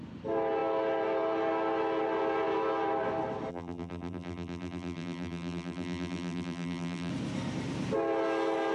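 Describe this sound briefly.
Norfolk Southern diesel freight locomotives sounding their air horn in three long blasts as the train approaches.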